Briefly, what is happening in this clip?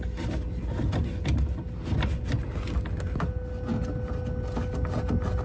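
Hands fitting plastic trim and screws back into a car's front trunk: scattered light clicks and knocks of plastic and fasteners being handled.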